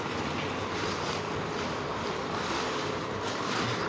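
Thin plastic packaging crinkling and rustling as hands unwrap a folded dress from its clear wrap and mailer bag, over a steady low hiss.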